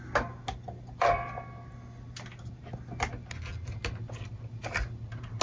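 Scattered light clicks and knocks of a wired plastic pickguard, with its pots and switch, being crammed down into a Stratocaster body's cavity. The sharpest knock comes about a second in and rings briefly, over a faint steady low hum.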